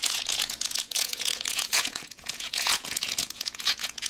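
Foil Pokémon XY booster pack wrapper crinkling and tearing as it is handled and opened by hand, with many quick irregular crackles.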